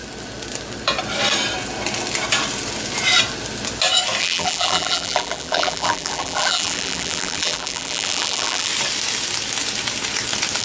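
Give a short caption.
Omelette frying in a skillet with a soft sizzle.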